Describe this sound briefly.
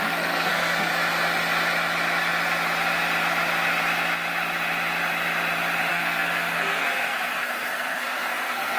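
Milling machine spindle running with a small cutter radiusing the edges of a metal switch plate: a steady motor hum under a hissing cutting noise. The hum and level shift a few times as the tool moves around the plate.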